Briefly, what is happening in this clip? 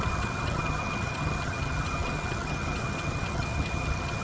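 Steady low rumble inside a vehicle parked on a highway shoulder.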